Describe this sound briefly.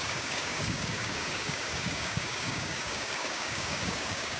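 Small natural waterfall falling in a narrow stream down a rock face into a pool: a steady rushing, splashing hiss.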